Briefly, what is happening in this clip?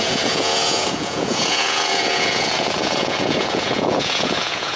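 Motorcycles passing close by on the road.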